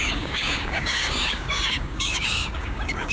Most Groszowy w Opolu, Opole, Polska - (44) Ducks quacking near the Groszowy Bridge
Ducks quacking near the Groszowy Bridge.
binaural recording with Soundman OKM + Zoom H2n
sound posted by Katarzyna Trzeciak
województwo opolskie, Polska, 13 November 2016